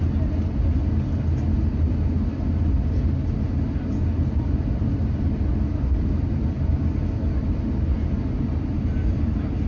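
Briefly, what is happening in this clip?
Airbus A350-900 cabin noise while taxiing, heard from a window seat: the Rolls-Royce Trent XWB engines give a steady low rumble and hum with no change in level.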